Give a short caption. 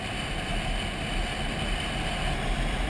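Motorcycle riding at road speed, its engine under the rush of wind over the microphone.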